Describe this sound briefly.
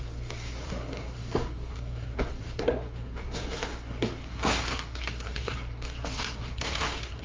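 Plastic cellophane shrink wrap and foil trading-card pack wrappers crinkling as they are handled, peeled and torn open, in irregular bursts of crackling.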